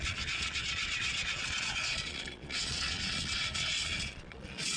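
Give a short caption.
Beach sand being shaken through a sieve scoop, a gritty rasping hiss in three bursts.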